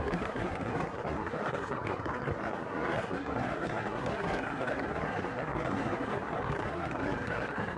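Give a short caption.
Steady rushing road and wind noise from a moving car, with wind buffeting the microphone.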